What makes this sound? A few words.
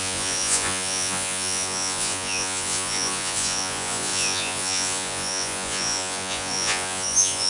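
grinding stone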